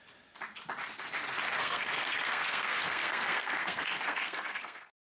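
Audience applauding: many hands clapping, building up about half a second in and then cutting off suddenly near the end.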